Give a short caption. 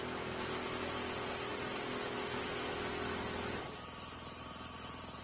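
Two high-pressure air compressors running together.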